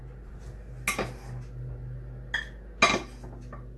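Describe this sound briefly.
Kitchen utensils clattering and clinking as measuring spoons and cups are picked up and handled, with a few sharp clinks.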